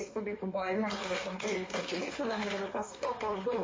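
A woman talking throughout, with the crackle of a plastic snack packet crinkling in her hands from about a second in.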